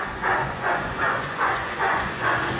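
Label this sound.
model train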